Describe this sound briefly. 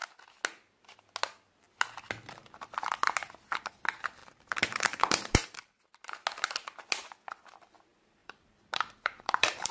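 Kinder Surprise foil wrappers and plastic toy bags crinkled and torn open by hand in irregular bursts, with a few sharp clicks of plastic pieces between them.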